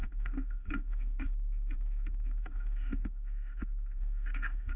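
Small two-stroke engine of a Yamaha PW children's minibike idling steadily, close to the microphone, with frequent knocks and rattles over it.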